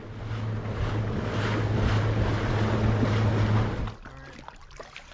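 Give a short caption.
Motorized fishing kayak running at speed.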